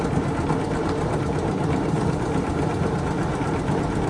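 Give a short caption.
Small oscillating ('wobbler') live-steam model engine running steadily with a fast, even mechanical beat, on low steam pressure of about 4 or 5 psi by the builder's estimate.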